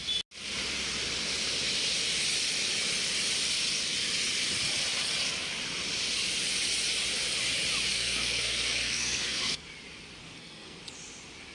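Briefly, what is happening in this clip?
Steady rushing hiss of floodwater and rain running over a road.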